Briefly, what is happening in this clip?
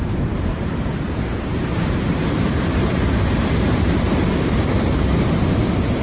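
Rough sea surf breaking against a sea wall, a steady wash of noise with wind buffeting the microphone.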